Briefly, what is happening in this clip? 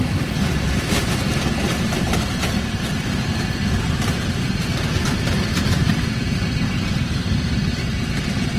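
Small motorcycle engine running steadily with a low, even note, and a few faint clicks over it.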